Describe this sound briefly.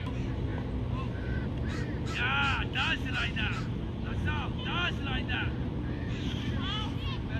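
Distant children's voices calling out across a field in short, high-pitched shouts, over a steady low hum.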